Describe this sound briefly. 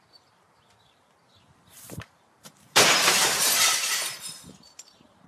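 A sharp crack as a hockey stick strikes a shot.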